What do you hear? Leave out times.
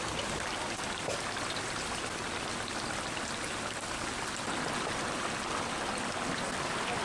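Hot oil sizzling steadily in a deep fryer, with scattered pops and crackles.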